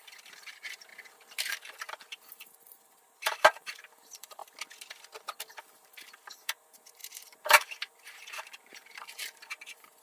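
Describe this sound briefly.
Irregular crackles, rustles and sharp clicks of foil-faced insulation sheets and foam being handled and pressed up against a car roof, with a faint steady hum underneath.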